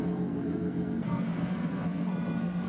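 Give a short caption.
High-horsepower car engine idling steadily, heard from inside the cabin.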